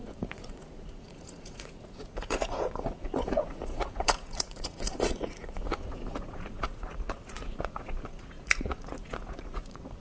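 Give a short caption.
Close-miked eating of whole marinated shrimp: shells cracking and being pulled apart, with crunching bites and wet chewing, in a dense run of small clicks and crackles.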